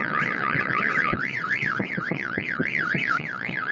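Car alarm wailing, its pitch sweeping up and down about three times a second, with a few short knocks about midway.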